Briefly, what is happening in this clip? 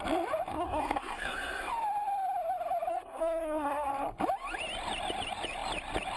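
Axial SCX-10 RC rock crawler's electric motor and geared drivetrain whining, the pitch rising and falling as the throttle is worked, with short breaks where it lets off.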